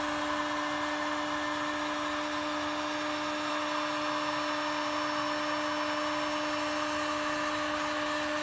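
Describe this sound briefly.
Electric heat gun switched on with a click.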